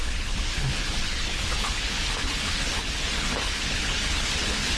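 Hot grease sizzling steadily in a frying pan as frog legs deep-fry, with a few faint ticks.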